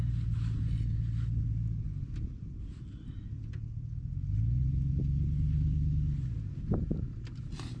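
An engine running, its low hum swelling up and holding twice for about two seconds each time before easing back.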